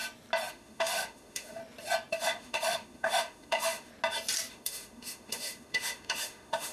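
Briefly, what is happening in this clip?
A utensil scraping and tapping against a frying pan as stir-fried shiitake and leeks are pushed out onto a plate.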